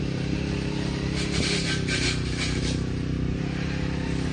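A small engine running steadily in the background, with a few brief crisp noises about one to two and a half seconds in and again near the end.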